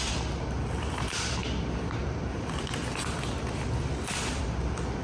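A medicated plaster's wrapper crinkling and crackling as a young macaque handles it and picks at it, in scattered sharp crackles, the loudest about a second in and again about four seconds in.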